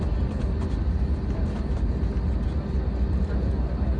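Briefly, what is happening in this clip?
Airbus A320neo cabin noise while taxiing, with its Pratt & Whitney geared turbofans at idle: a steady low rumble with a steady hum over it.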